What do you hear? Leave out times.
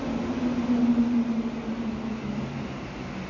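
Rubber-tyred Montreal Metro trains in an underground station: a train's whine falls slowly in pitch over a steady rumble as it slows into the platform.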